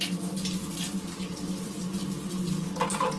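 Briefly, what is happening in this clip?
Hands working shampoo lather through a wet toy poodle's coat, giving wet squishing and scrubbing sounds over a faint steady hum in a small tiled bathroom.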